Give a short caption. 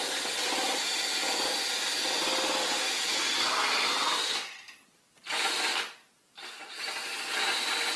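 Cordless drill spinning a homemade PVC-pipe apple grinder drum studded with screw teeth, grinding apple. Two short trigger blips.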